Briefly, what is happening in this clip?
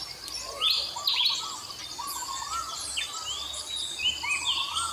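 Several forest birds singing at once: one repeats a short whistled phrase that rises and falls, over many quick higher chirps and a steady high buzz.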